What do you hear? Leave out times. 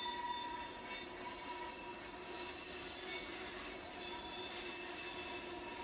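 Freight cars' steel wheels squealing against the rail on a curve as the train rolls across a curving trestle.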